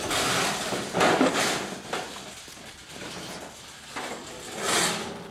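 Corrugated sheet-metal roofing panels being handled and moved, scraping and rattling in several noisy bursts, the loudest about a second in and again near five seconds.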